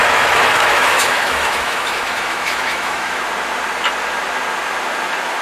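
A low motor hum with a broad hiss cuts off about half a second in, like a power tool being switched off. After that a quieter steady hiss remains, with a few light clicks.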